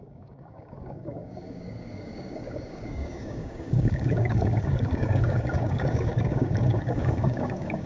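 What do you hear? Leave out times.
A scuba diver breathing slowly through a regulator underwater: short hissing inhalations alternate with long, loud bubbling rumbles of exhaled air, over several breaths.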